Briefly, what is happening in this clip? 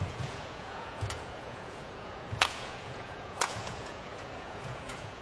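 Badminton rally.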